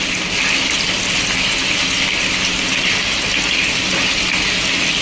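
Squash cubes, onion and garlic sizzling in oil in a stainless-steel pot: a steady hiss with a few small pops.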